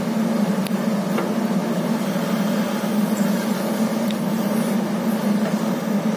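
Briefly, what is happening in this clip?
Diesel engine of a JCB 3DX backhoe loader running steadily in normal mode as the backhoe digs soil and loads it into a tractor trolley, with a few faint clicks.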